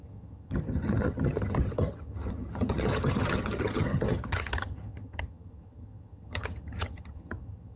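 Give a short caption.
Foil blind-bag packaging crinkling and rustling as it is handled, with light clicks and taps of toy packs set down on a table between.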